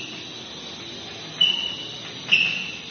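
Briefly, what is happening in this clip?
Chalk squeaking on a chalkboard while a word is written.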